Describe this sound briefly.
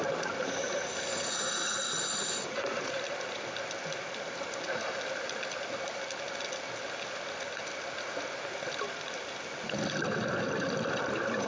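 Scuba diver breathing through a regulator underwater.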